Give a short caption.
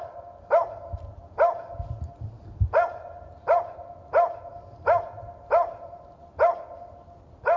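Kemmer Cur squirrel dog tree-barking at a treed squirrel.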